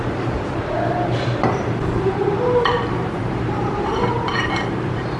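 Ceramic dishes being handled: a glazed ceramic butter crock and a ceramic plate clink, with sharp knocks about a second and a half and three seconds in, the second ringing briefly, and more light clinks near the end. A steady low hum sits underneath.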